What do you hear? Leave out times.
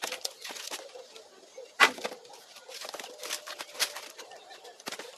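Sticks and logs of hard wood knocking and clattering as they are stacked and fitted into place, in irregular knocks with a few sharper, louder ones.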